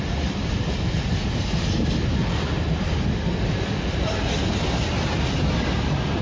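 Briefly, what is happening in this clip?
Container freight train's loaded flat wagons rolling past at the platform edge: a loud, steady rumble of steel wheels on the rails.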